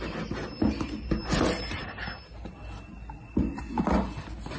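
Paperboard retail box being slid open and handled: a few short scrapes and taps against the table, the loudest about one and a half seconds in.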